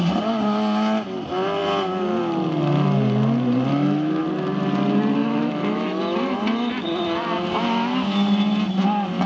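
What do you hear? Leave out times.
Rallycross cars racing, engines revving hard with the pitch climbing through the gears and falling back on lifts and shifts.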